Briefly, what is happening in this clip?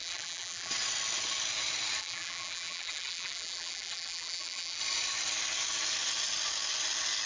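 Battery-operated 1950s Masudaya Space Commando tin toy robot walking under remote control: its small electric motor and gear train run with a steady mechanical clatter and a faint wavering hum beneath. The sound starts suddenly as the remote's button is pressed.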